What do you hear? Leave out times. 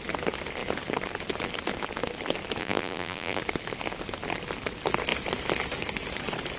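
Steady rain falling, with dense patter of individual drops hitting a surface.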